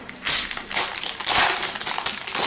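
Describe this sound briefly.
Foil wrapper of an Upper Deck Series 2 hockey card pack crinkling and crackling as it is torn open and the cards are pulled out.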